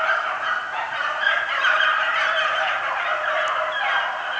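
Several dogs yelping together in a loud, continuous excited chorus, with a few falling howls near the end.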